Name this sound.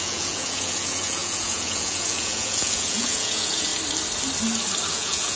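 water tap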